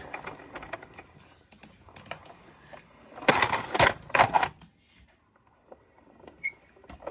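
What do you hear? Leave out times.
Plastic toy vehicle rattling and clattering as it moves along, with irregular clicks and knocks from the loose iPod and plastic parts.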